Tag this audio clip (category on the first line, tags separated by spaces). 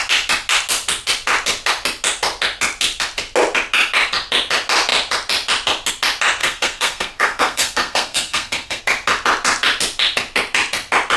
Sound effects > Human sounds and actions
person solo indoor NT5 clap AV2 XY individual Tascam Solo-crowd Applauding FR-AV2 Applaud clapping Applause Rode